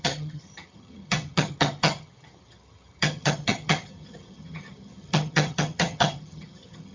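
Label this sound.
mallet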